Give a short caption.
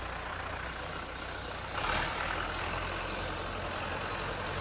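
YTO EF 804 tractor's diesel engine running steadily as the tractor drives under its own power.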